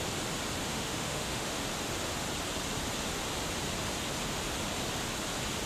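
Waterfall cascading down a rock face: a steady, even rush of falling water with no change in level.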